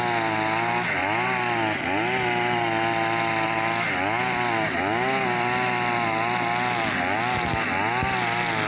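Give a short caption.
Backpack brush cutter's 42cc two-stroke engine running at high revs while its nylon line cuts thick grass.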